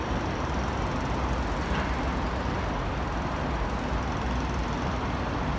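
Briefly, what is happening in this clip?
Steady, even hum of city road traffic heard from high above the street, with a few faint brief high-pitched sounds late on.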